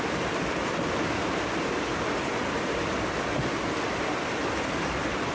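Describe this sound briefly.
Steady rain falling, an even hiss with no separate sounds standing out.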